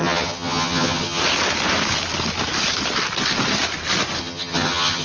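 Footsteps crunching on a thin layer of snow over dry fallen leaves, an irregular run of soft crunches.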